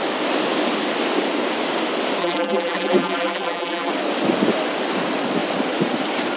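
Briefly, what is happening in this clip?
Small sea waves washing and breaking over shoreline rocks: a steady rushing wash.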